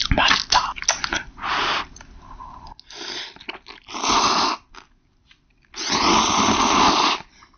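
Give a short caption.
Close-miked eating: a person biting and chewing crunchy food.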